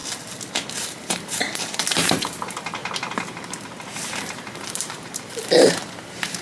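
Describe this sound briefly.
A heavily wrapped shipping package being unwrapped by hand: irregular crinkling, rustling and tearing of the wrapping.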